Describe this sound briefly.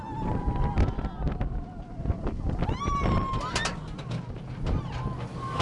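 Riders screaming and whooping on a steel hyper roller coaster, over wind rushing on the microphone and the train's rumble on the track.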